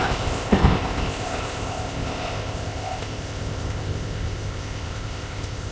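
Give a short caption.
A Japanese level crossing's warning bell rings in a steady repeating pulse.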